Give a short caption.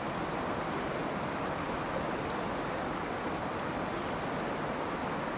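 Shallow river running fast over rocks in a riffle: a steady, even rush of water.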